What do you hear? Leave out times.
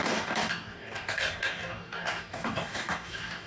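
Irregular clicks and clatter of a toy BB gun's hard plastic parts being handled and pushed together.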